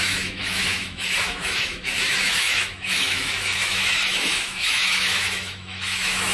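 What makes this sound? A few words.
concrete trowel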